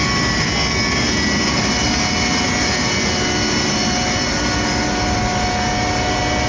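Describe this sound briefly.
EREMA plastic recycling line running: a steady machine din of motor and fan whine, several constant tones over a broad rush.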